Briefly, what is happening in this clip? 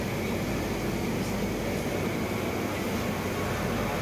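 Steam locomotive standing close by and inching up to its coaches for coupling, giving a loud, steady hiss and rumble with no distinct clank.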